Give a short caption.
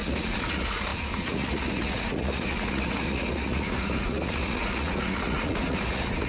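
Mountain bike riding down a dirt forest trail: steady tyre noise on the dirt and wind buffeting the microphone.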